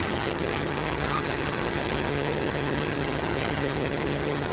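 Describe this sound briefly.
Freight cars of a mixed freight train rolling past close by: a steady rumble of steel wheels on rail with continuous clicking from the wheels, and a faint thin high tone above it.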